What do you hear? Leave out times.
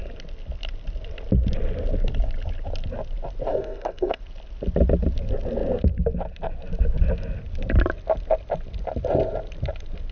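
Underwater noise picked up through an action camera's housing: low rumbling water movement and gurgling, broken by many irregular clicks and knocks.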